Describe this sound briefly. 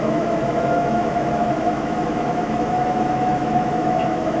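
Outdoor tornado warning sirens sounding the Attack signal used for severe weather.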